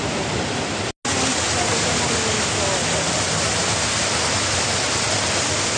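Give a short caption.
Steady rush of falling water: the Rain Vortex indoor waterfall with faint crowd chatter.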